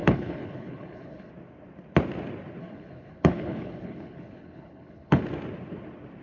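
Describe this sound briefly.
Fireworks display.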